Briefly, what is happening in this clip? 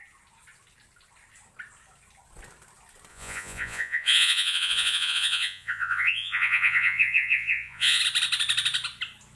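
Yellow-vented bulbul (trucukan) singing in loud bursts of bright, fast notes.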